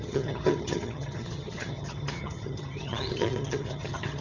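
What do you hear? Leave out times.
Beagle puppies eating dry kibble from plastic bowls on a tile floor: irregular clicks and crunches of chewing and bowls knocking on the tiles.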